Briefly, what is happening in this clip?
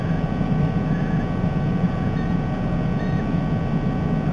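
Steady electrical hum and hiss from a remote nest camera's audio feed.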